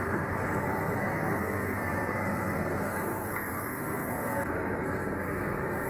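Machinery of a PVC flooring sheet production line running: a continuous, steady drone with a thin steady tone over it.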